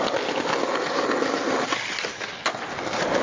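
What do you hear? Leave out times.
Skateboard wheels rolling over pavement, broken by several sharp pops of the tail and slaps of the board landing as tricks are done.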